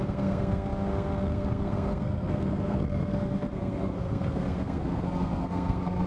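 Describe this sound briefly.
2007 Suzuki GSX-R 750's inline-four engine under way at a steady cruise, heard over wind noise. Its pitch holds steady for about half the time.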